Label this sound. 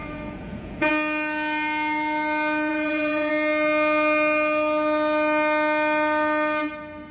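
ship horn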